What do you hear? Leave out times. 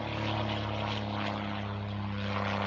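A Saab 91B Safir's piston engine and propeller droning overhead as the plane flies aerobatics.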